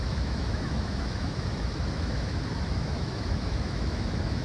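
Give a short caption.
Large waterfall: a loud, steady rush of falling water that stays at one level throughout.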